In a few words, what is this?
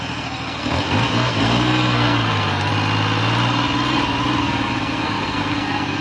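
motorcycle engine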